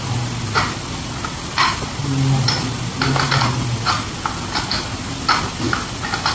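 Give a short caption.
Scattered, irregular plastic clicks and taps from a plug being pulled out of and pushed into the sockets of a plastic extension board.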